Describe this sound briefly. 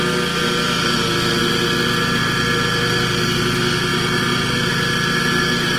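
Scag zero-turn mower's engine running steadily at a constant speed, its hum holding one pitch with only slight wavering.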